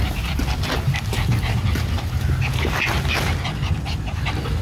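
Labradoodle puppies panting, with scattered short taps and scuffs.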